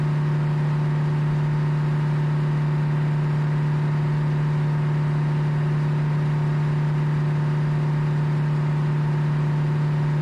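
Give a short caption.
Old belt-driven circular sawmill running, a loud, unchanging drone with a strong low hum and a hiss of noise above it.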